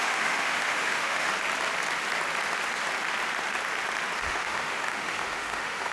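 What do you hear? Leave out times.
Large audience applauding.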